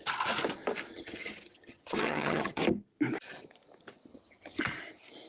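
A plywood panel being wrenched off a wooden box frame: two long scrapes of wood on wood, about half a second and two seconds in, with smaller rattles and a sharp knock near the end.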